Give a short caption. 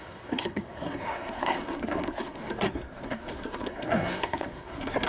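Irregular clicks, knocks and scraping rattles of Freightliner FLD dash panels being handled and fitted into place.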